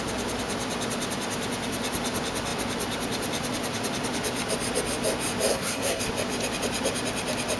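Rubber friction-eraser nub of a Pilot FriXion gel pen rubbed back and forth on paper to erase the ink, a faint quick rubbing that grows more audible from about the middle. A brief louder noise comes just before the end.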